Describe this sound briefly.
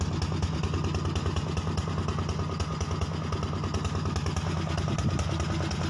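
5 kVA biogas-fuelled generator set's engine running steadily at constant speed.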